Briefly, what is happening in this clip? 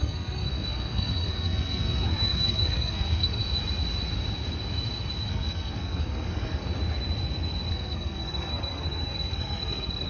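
Freight train of Eanos open bogie wagons rolling past at low speed.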